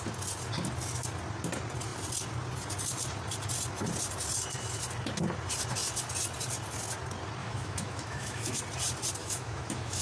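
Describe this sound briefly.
A knife scraping and peeling the skin off fresh ginger root over a stainless steel sink: many small scrapes and clicks.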